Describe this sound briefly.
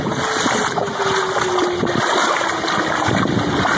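Floodwater running across a road, with wind buffeting the microphone and scattered sharp splashes and patters.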